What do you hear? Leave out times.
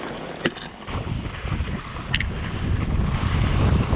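Wind buffeting a pole-mounted camera's microphone while skiing downhill, with the hiss of skis sliding on snow.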